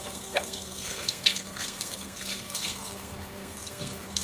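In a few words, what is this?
water sprayer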